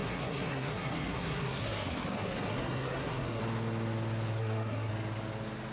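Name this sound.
lawn mower engine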